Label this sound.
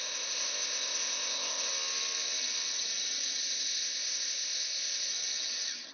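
milling machine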